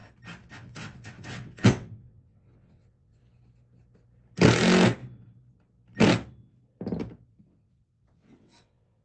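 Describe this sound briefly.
A power drill boring pilot holes into a wooden strip.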